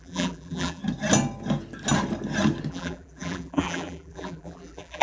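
Edison E40 screw cap of a 250 W mercury vapour floodlight bulb being twisted by hand into its lampholder: a run of short, irregular scrapes and grating rubs as the threads turn in, until the bulb sits tight.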